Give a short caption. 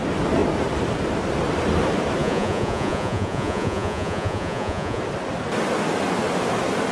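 Surf breaking and churning against rocks, with a deep rumble and a couple of surges.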